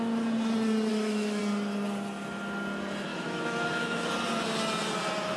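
Racing kart engines running hard as two karts go by, their buzzing notes drifting slowly down in pitch.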